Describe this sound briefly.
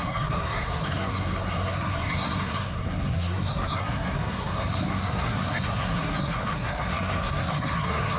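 Heavy diesel earthmoving machinery running steadily, a deep engine drone with a steady higher whine over it.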